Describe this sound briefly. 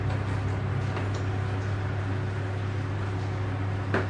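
Panasonic FV-25TGU2 10-inch ceiling exhaust fan running steadily: a rush of air over a strong low motor hum.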